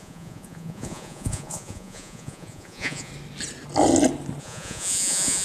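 A quiet room with a faint low hum. About three and a half seconds in comes one short, louder sound. About a second later a tattoo machine starts buzzing steadily and keeps going.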